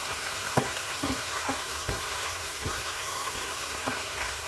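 Pieces of sea bream frying in a pan of hot oil: a steady sizzle with scattered pops and crackles, the sharpest just before the end.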